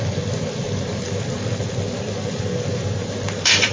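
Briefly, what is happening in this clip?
A rice-and-jaggery batter fritter deep-frying in hot oil, with a steady low sizzle and bubbling.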